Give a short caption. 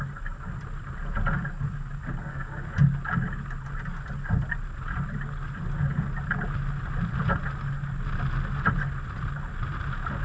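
Small fishing boat on choppy water: a steady low rumble with irregular slaps and knocks of waves against the hull.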